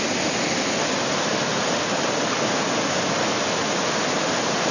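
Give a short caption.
River water rushing over rocks and boulders in whitewater rapids, a steady, even rushing sound.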